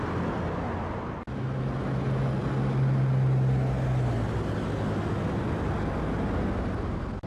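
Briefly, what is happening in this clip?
Steady traffic on a busy multi-lane city road: engines and tyres of passing cars and trucks.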